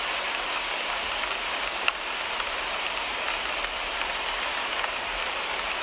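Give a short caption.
Steady rain falling on a car windshield, with now and then a sharper tap of a single drop.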